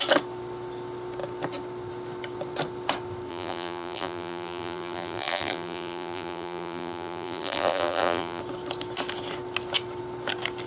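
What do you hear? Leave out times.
Small plastic and metal parts of a Mazinger Z Hover Pilder model being handled and fitted with tweezers: scattered irregular clicks and light taps, over a steady faint hum.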